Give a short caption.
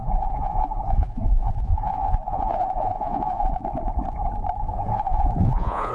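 Muffled underwater sound of a swimming pool picked up by a submerged camera: a steady hum with low rumbling and small bubbling ticks as a swimmer breathes out through her nose.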